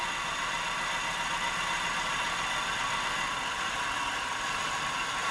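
A 1997 Nissan Altima's 2.4-litre four-cylinder engine idles steadily with a misfire on cylinder 4. Its fuel return line is pinched off to push maximum fuel pressure through the rail, and the idle changes with it, which points to a fuel problem.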